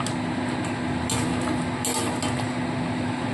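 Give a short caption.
Metal spatula scraping and knocking irregularly against a metal kadai while mutton pieces in ginger-garlic paste are stirred and fried, over a steady frying hiss and a low steady hum.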